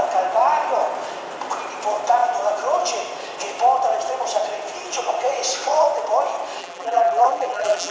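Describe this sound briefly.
Old copper magnet wire being pulled out of an electric motor's stator slots by hand: a steady run of short squeaks and scrapes as the wire drags through the slots, with light clicks and ticks as strands snap free and spring about.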